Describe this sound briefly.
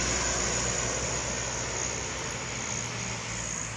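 Loaded sugarcane trucks driving through a bend at full throttle, their diesel engines running hard over tyre and road noise.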